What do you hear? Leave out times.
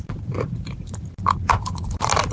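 Close-up crunching and chewing of a chunk of chalk coated in grey paste: irregular sharp crunches between quieter chewing.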